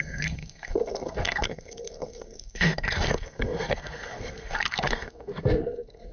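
Water gurgling and sloshing, with irregular splashes and knocks, the loudest about two and a half and four and a half seconds in, over a faint steady hum.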